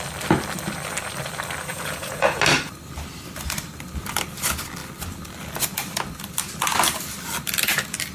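Ceramic lid of a clay donabe pot being set on and handled, giving a few sharp ceramic-on-ceramic clinks; the loudest comes about two and a half seconds in, with lighter knocks around seven and eight seconds.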